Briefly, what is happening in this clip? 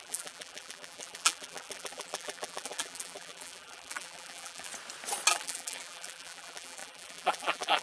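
Light rain pattering, heard as many small irregular ticks, with a few louder knocks.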